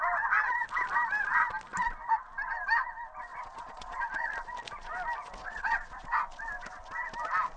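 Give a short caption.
A dense, continuous chorus of snow goose calls, many high yelping honks over one another.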